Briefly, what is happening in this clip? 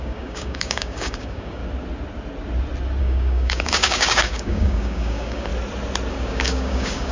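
Thin plastic zip-lock bags crinkling as they are handled and shuffled, in irregular bursts with short pauses between.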